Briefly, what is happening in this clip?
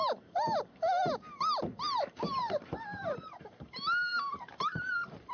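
Young German Shepherd puppies, about three weeks old, whining and squealing. A rapid run of short high cries rises and falls in pitch.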